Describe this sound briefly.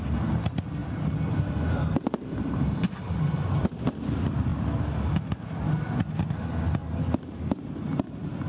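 Aerial fireworks display.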